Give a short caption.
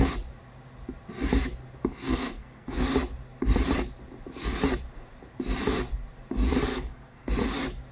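Steel card scraper drawn over a cedar board, taking fine shavings.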